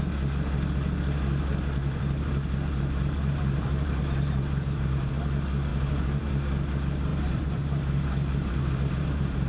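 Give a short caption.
Citroën rally car's engine idling steadily in neutral, heard from inside the caged cabin.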